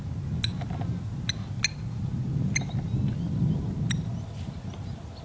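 Outdoor bush ambience: a low steady rumble with about five short, sharp chirps or clicks spread through it.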